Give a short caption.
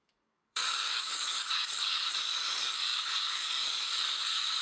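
Pressurised jet hissing loudly into a disassembled Briggs & Stratton 5 HP carburetor to blow out its passages during cleaning.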